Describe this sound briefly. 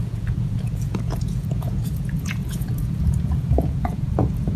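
A dog gnawing and crunching on a chew treat: irregular wet clicks and crunches at an uneven pace, over a low steady hum.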